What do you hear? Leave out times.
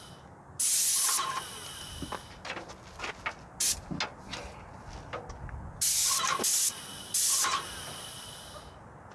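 Graco 390 airless paint sprayer with a 514 fine-finish low-pressure tip, set at about 1800 psi, spraying paint in passes.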